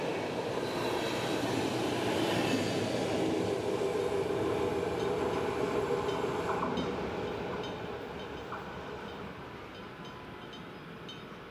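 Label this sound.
train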